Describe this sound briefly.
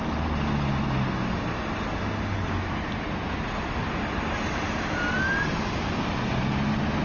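Road traffic at a junction: a steady wash of vehicle noise.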